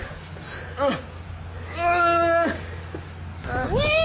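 A person's wordless vocal calls: a short call falling in pitch about a second in, then a held steady note that drops away at its end.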